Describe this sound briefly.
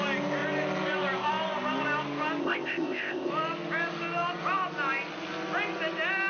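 Several sport compact race cars' small four-cylinder engines running hard around a dirt oval, their pitch climbing and dropping again and again as the drivers accelerate down the straights and lift for the turns.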